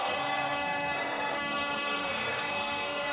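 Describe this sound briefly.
An air horn sounding one long, steady, unbroken blast.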